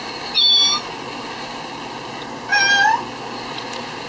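Two meows: a short high one about half a second in, and a longer one near the three-second mark that rises slightly in pitch at its end.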